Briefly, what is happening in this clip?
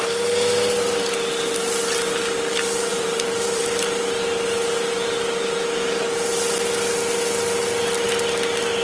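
Vacuum cleaner motor running steadily with a high whine while the bare hose sucks loose dirt out of a plastic tub, with crackles of grit going up the hose and the pitch wavering as the load changes.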